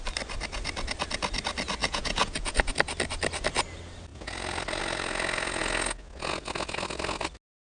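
A sharp stone sawing and scraping into a dry wooden fireboard, cutting the notch of a hand-drill fire set where the wood dust will gather and air will reach the ember. Quick rasping strokes, about ten a second, give way to a steadier continuous scrape and then a few more strokes, before the sound cuts off abruptly about a second before the end.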